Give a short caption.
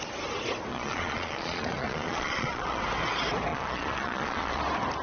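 Inline skate wheels rolling on rough asphalt.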